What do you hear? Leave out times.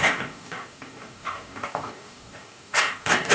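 Hands working a ceiling fan's mounting bracket into place against the ceiling and turning its fixing by hand: irregular clicks, knocks and rustles of plastic and metal.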